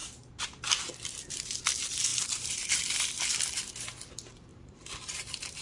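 Hands crinkling and tearing open hot-pink toy wrapping, with scattered light clicks; the rustling eases off shortly before the end.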